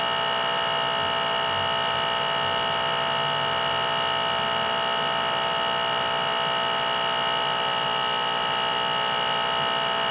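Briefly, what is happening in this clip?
Vacuum pump of a caffe depurato brewing apparatus running with a steady electric hum, holding the vessel at reduced pressure while the coffee refluxes.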